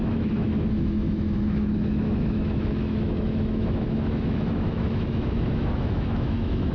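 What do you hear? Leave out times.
Sport motorcycle heard on board at highway speed: the engine runs steadily under a heavy rush of wind noise.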